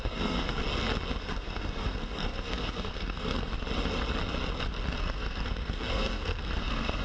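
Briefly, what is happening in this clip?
Wind buffeting the microphone of a road bike ridden at speed: a steady rushing noise with a heavy low rumble.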